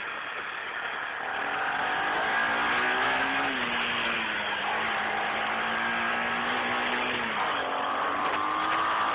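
ATV engine running while riding, its pitch rising about one and a half seconds in, holding steady, then rising again near the end, with a rushing noise of wind and motion over it.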